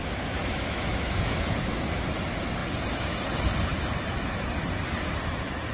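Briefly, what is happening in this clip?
Ocean surf breaking on a rocky lava shoreline: a continuous rushing wash that swells each time a wave breaks, with a deep wind rumble on the microphone.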